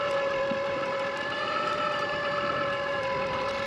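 Electric deep-drop fishing reel's motor whining at a steady pitch as it winds the rig up from the bottom.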